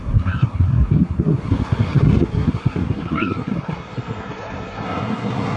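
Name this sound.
waves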